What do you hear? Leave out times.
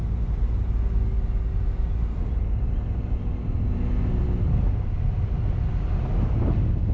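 Motorcycle running along the road with a steady engine drone and dense wind and road rumble.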